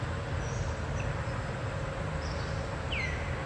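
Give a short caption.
Forest ambience.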